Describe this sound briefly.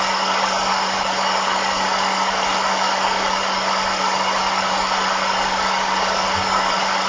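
Electric hot-air blower running steadily, a constant rush of air over an even motor hum, used to heat and soften a refrigerator's rubber door gasket so it straightens out.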